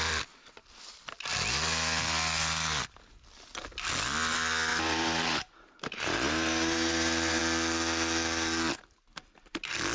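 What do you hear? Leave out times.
A handheld electric power tool is switched on and off in about eight runs.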